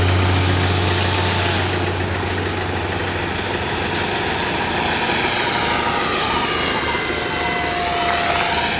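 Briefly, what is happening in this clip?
Small propeller-driven UAV flying past.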